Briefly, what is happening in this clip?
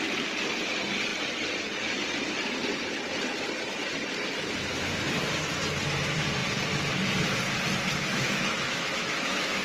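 TrackMaster battery-powered toy trains running on plastic track: a steady whir of small electric motors and wheels rolling over the track.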